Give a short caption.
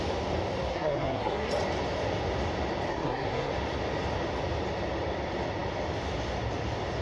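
A train running close by, out of view.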